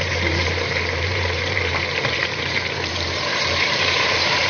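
Chopped tomatoes and onions sizzling in hot ghee in a metal pot, with a steady frying hiss. A wooden spoon stirs them, scraping and clicking against the pot.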